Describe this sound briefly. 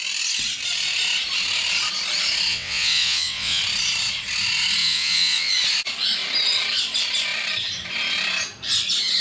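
Many caged parrots, mostly sun conures, screeching loudly and without a break, with shrill calls piling over one another.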